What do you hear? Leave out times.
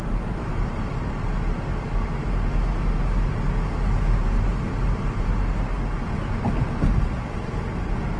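Steady road and engine noise inside a 10th-generation Honda Civic's cabin while driving, a low rumble of tyres on pavement.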